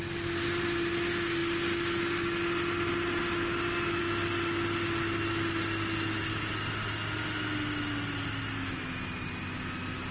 Green Ln, Malton, UK - muck spreading ...
muck spreading ... two tractors at work ... dpa 4060s in parabolic to MixPre3 ... bird calls ... red-legged partridge ... pheasant ... meadow pipit ... crow ...